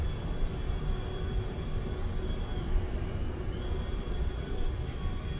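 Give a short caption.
Downtown street ambience: a steady low rumble of traffic with a thin, steady high-pitched whine above it that dips slightly in pitch a few times.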